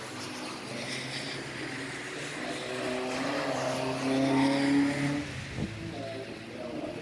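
Race cars passing one after another on a wet track, engines running hard; the loudest pass comes about four to five seconds in, then the sound fades.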